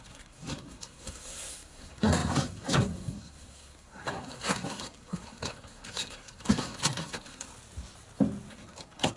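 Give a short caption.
Irregular clicks, clunks and rattles of a dirt bike being secured on an aluminium utility trailer with a Bike Binderz tie-down system.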